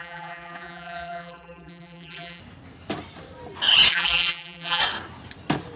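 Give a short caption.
Military macaws giving harsh, loud squawks.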